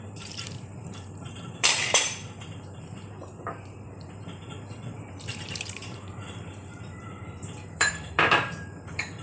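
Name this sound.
mixing bowl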